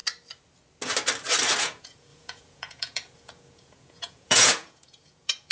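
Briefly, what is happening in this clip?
Small metal engine parts and hand tools clinking and knocking on a workbench, with four short, louder scraping sounds spread through it.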